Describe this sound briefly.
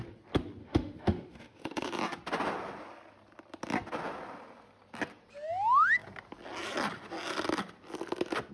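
Balloons and slime being handled and worked: sticky crackling, clicks and scraping come in quick runs.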